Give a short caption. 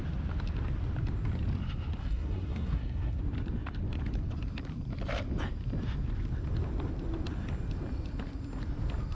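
Radio-controlled car driving fast on asphalt, heard close up from low on the ground.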